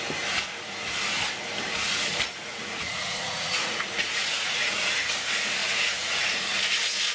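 Numatic Henry Turbo cylinder vacuum cleaner running, its motor hum and suction hiss rising and falling a little as the hose nozzle is worked along the floor edge, with a few brief knocks. The sound drops sharply just before the end.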